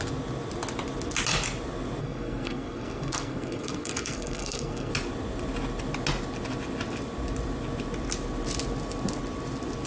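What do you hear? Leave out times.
Irregular clicks and crackles as a thin pry tool is worked along the glued edge of a cracked iPad 6 glass digitizer to free it from its strong adhesive.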